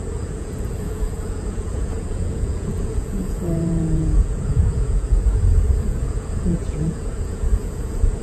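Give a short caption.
Honey bees buzzing steadily around an open Langstroth hive as its frames are inspected, with a low rumble underneath.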